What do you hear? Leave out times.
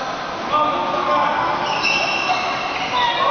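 Indoor handball game: the ball bouncing on a wooden court, shoes squeaking and players shouting, all echoing in a large sports hall.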